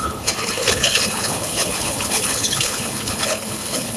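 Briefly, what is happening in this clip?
Dry, gritty sand-cement crumbled in bare hands and poured into a clay pot: a steady hiss of falling grains with scattered crunches.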